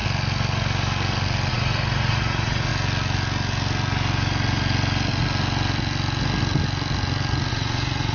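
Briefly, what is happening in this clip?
Engine of a rotary tiller converted into a ride-on tractor, running steadily while it tills soil.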